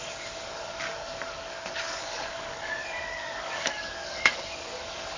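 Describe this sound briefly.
Spatula scraping and knocking irregularly against an aluminium wok as snail meat and chopped water spinach stems are stirred and tossed, with a steady faint hum underneath.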